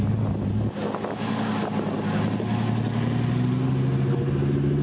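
Lamborghini Huracán Performante Spyder's V10 engine running at low revs as the car pulls away, with a brief drop in the note about a second in, then the engine pitch rising as it accelerates near the end.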